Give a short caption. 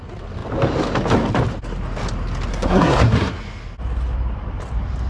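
Knocks, thumps and clatter of heavy objects being handled and set down.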